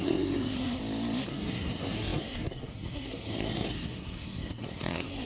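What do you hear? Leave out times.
2011 KTM 450SX four-stroke single-cylinder motocross engine being ridden hard, its revs rising and falling again and again with the throttle. A loud rush of noise runs over it throughout.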